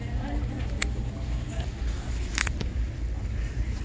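Shop background noise: a steady low rumble with faint voices, and sharp clicks about a second in and again around two and a half seconds in.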